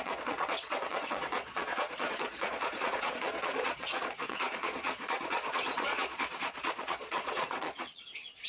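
Cucumber being grated on a flat hand grater: quick rasping strokes, about five a second, stopping shortly before the end.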